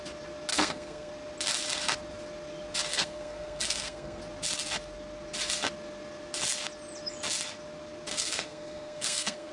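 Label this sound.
arc welder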